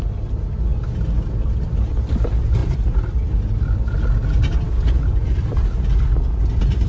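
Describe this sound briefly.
Steady low engine and tyre rumble of an off-road vehicle driving over desert sand, heard from inside the cabin.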